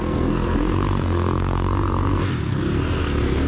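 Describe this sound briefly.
Dirt bike engine being ridden hard, its revs rising and falling again and again as the throttle is worked and gears change.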